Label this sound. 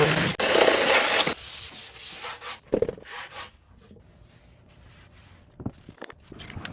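woodworking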